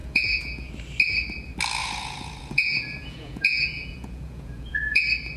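Sparse soundtrack of a contemporary dance solo: short high chirps about once a second, with a longer hissing burst about two seconds in, over a low steady hum.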